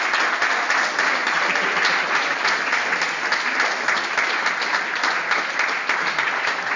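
Audience applauding: many hands clapping in a dense, irregular patter that holds steady throughout.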